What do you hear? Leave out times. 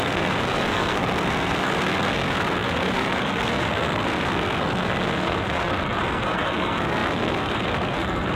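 Model aircraft's motor and propeller heard from a camera on board, buried in heavy wind rush on the microphone; loud and steady.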